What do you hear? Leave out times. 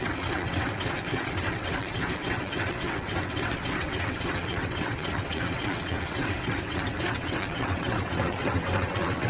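Vibration test machine running steadily, shaking trays packed with cylindrical lithium battery cells: a continuous mechanical noise with a fast, even pulse.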